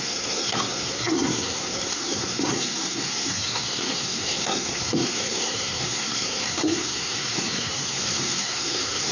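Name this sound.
frying food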